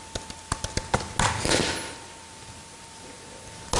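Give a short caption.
Laptop keyboard keys tapped singly and sparsely as a password is typed.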